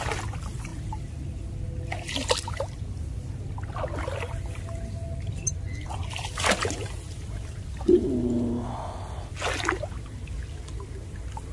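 Shallow water splashing and trickling as a small mesh dip net is swept through a flooded rice field, in about five separate splashes a second or two apart, over a steady low rumble.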